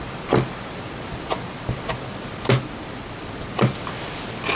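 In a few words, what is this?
ink pad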